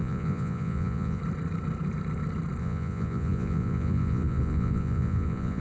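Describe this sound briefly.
A boat's motor running steadily at low revs, a constant low drone with a steady whine over it.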